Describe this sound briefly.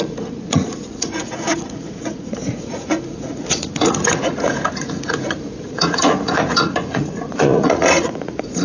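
Irregular small clicks, taps and scrapes of hands handling wiring and a plastic fuse holder inside an opened microwave oven, while a replacement high-voltage fuse is fitted.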